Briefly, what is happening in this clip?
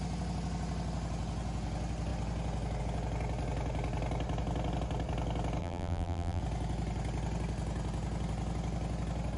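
Harley-Davidson Road King's 1584cc V-twin idling through Vance & Hines fishtail exhausts, a steady loping rumble.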